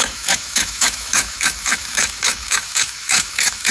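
Handheld pepper grinder being twisted to crack peppercorns: a steady run of crisp grinding clicks, about four a second.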